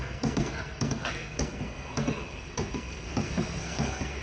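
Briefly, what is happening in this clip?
Hand screwdriver driving a screw through a metal wall bracket into a wooden panel.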